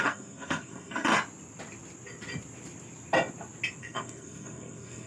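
Pots, pans and dishes being handled at a kitchen counter: about six sharp clinks and knocks, the loudest about a second in, a few more spread through the next few seconds.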